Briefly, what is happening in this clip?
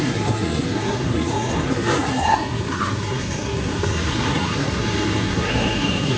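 Interior of a moving city bus: steady engine and road rumble.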